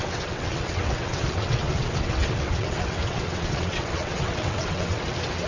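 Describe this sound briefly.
Heavy rain falling steadily on a rooftop.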